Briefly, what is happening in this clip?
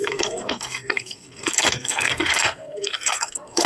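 Leather belts with metal buckles and studs being handled and pushed about on a shelf: irregular clinking and rattling of metal with leather rustling, in bursts.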